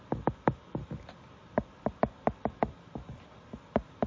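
Stylus tip tapping and clicking on a tablet's glass screen while writing by hand, a quick irregular run of sharp taps, about four a second, with a brief pause about one and a half seconds in.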